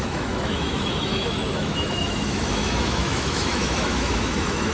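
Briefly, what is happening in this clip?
City street traffic noise, a steady rumble.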